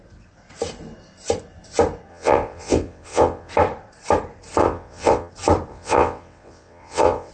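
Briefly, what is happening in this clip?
Chinese cleaver chopping a peeled potato on a wooden cutting board, cutting slices into thin shreds.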